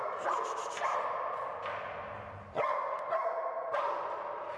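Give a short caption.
Dogs barking repeatedly and rapidly, the barks running together and ringing on in a bare, echoing room.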